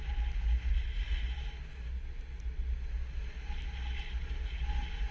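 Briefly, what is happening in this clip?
Wind buffeting the microphone of a moving action camera as a steady low rumble, with a hiss of sliding over packed snow on a downhill run.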